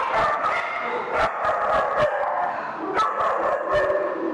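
A group of dogs barking over one another without a break, loud and dense.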